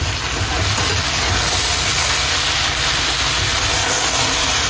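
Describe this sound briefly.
Chopped cabbage sizzling as it stir-fries in a stainless steel pan, turned with a metal spatula that knocks sharply against the pan a few times.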